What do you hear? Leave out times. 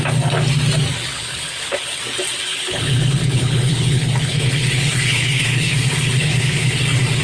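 Pork chops sizzling in a hot pan, with scattered light clicks of metal tongs.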